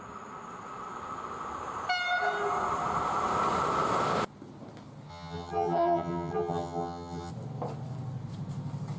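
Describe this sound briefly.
Train horns sounding in several separate short blasts.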